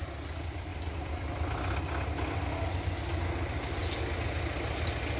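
Diesel tractor engine idling steadily, a low even rumble.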